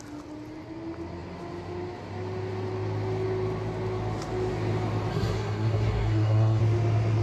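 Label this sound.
scraping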